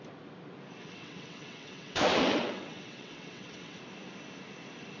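A single revolver shot about two seconds in, with a short echo off the walls of the indoor range.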